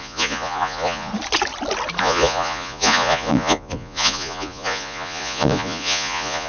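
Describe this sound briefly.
Canoe paddling: a paddle dipping and pulling through the water with splashes, drips and knocks against the canoe.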